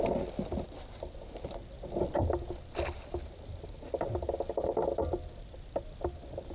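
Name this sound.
kayak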